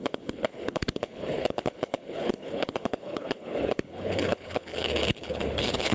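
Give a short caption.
Consumer aerial fireworks going off overhead.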